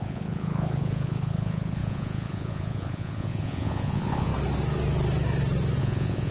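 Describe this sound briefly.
Low rumble of passing motor vehicles, swelling and fading a few times, with indistinct voices in the background.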